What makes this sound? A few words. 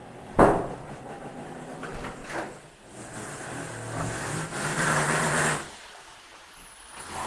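rotary hammer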